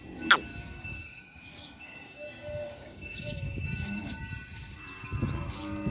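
A herd of Kankrej cattle with bells ringing and low calls from the cattle around the middle and near the end. A short, sharp, high falling cry comes about half a second in.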